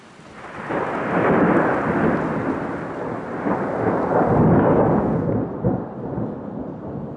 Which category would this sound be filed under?
Sound effects > Natural elements and explosions